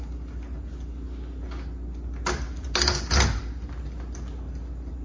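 A Kwikset doorknob being pushed onto its spindle and latch and seated against the door, giving a short run of sharp metal clicks and knocks about two and a half seconds in.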